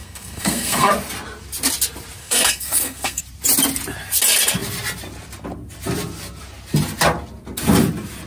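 Sheet-steel tent wood stove being handled and set in place: irregular metal clunks and knocks, with a few sharper ones through the middle.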